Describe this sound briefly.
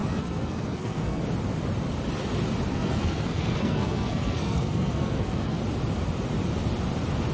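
Steady wash of ocean surf with wind noise on the microphone.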